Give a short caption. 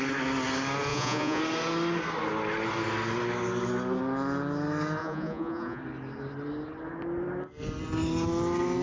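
Rotax two-stroke racing kart engine running on track, its pitch repeatedly rising and falling as the driver accelerates and lifts off.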